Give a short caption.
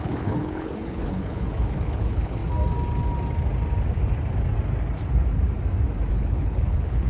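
Road traffic on a busy city street: the steady low rumble of passing cars, vans and lorries.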